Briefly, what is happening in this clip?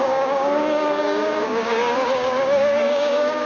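Buggy1600 autocross buggies racing on a dirt track: several engines at once, their pitch rising and falling as the drivers rev up and lift through the corner.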